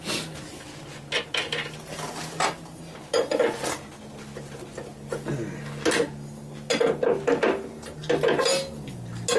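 Hand tools and metal parts clinking and clanking in irregular knocks as a mechanic works at a motorcycle's rear wheel hub, taking the wheel and brake drum apart. The knocks come more often in the second half.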